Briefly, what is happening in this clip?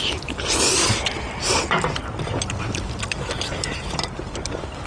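People eating ramen noodles from a spicy pork neck-bone stew.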